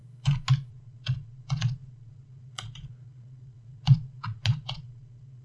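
Computer keyboard being typed: about a dozen sharp keystrokes in short irregular bursts as a word is spelled out, over a faint steady low hum.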